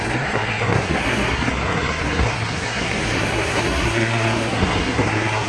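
Outdoor wind rushing on the microphone, with a steady low hum underneath that grows a little stronger in the second half, and a couple of faint footsteps near the start.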